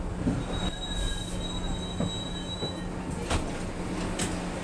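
R62A subway car braking into a station over a steady rumble: the steel wheels squeal in thin high tones for about two seconds, and two sharp clicks follow near the end.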